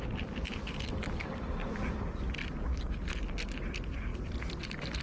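Cat crunching dry kibble, an irregular run of small crisp crunches and clicks.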